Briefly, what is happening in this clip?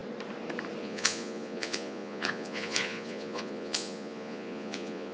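Freshly picked rattlesnake green beans being snapped by hand: irregular crisp snaps, about a dozen, some louder than others, over a faint steady hum.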